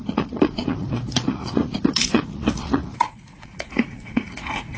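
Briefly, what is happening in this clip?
Dry orange clay being bitten and chewed close to the microphone.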